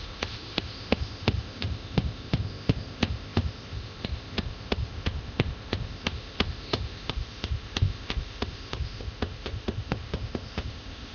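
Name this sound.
hammer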